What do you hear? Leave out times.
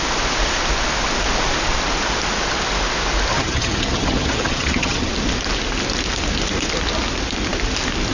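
Steady rain falling, an even hiss with many sharp drop hits on top.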